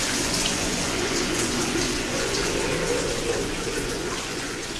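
Shower running: a steady spray of water that grows gradually quieter.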